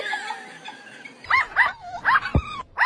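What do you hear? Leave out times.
Dog yipping.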